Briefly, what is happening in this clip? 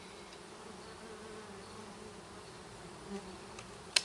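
Steady buzzing of thousands of package honeybees being installed into a hive.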